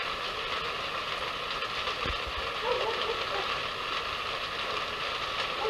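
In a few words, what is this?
hiss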